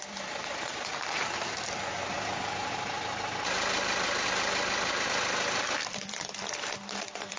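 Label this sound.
plastic toy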